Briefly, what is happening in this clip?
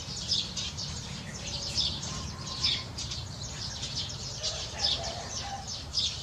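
A flock of small birds chirping in the trees.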